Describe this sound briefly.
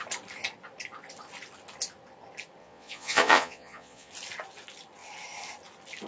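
Close-up wet eating sounds: chewing and lip-smacking on spicy chicken feet, rice cakes and noodles.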